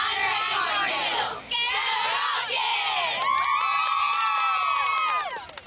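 A squad of teenage cheerleaders shouting and cheering together, breaking into a long, high, held group scream about three and a half seconds in that falls away near the end.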